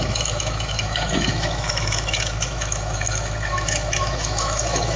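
Kubota MX5000 tractor's diesel engine running steadily under load while working soil, heard from a distance as a low hum under a crackly hiss.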